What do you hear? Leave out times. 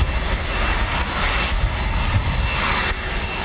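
Jet engines of a Boeing 767-300 airliner running at taxi power as it taxis, a steady high whine over a low rumble.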